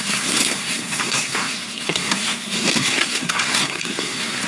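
Close handling noise: scattered rustles and light knocks from the landing net and jacket being moved right by the microphone, with one sharper knock about three seconds in.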